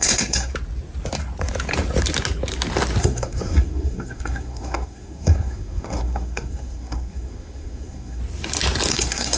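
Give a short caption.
Rustling and crinkling of plastic-wrapped medical supplies and cardboard being handled in a supply box, with scattered light clicks and a few sharper knocks.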